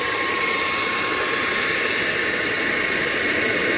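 Tefal Air Force 360 Light Aqua cordless stick vacuum running steadily with a high whine, its roller-brush head sucking up white powder from a hard marble floor.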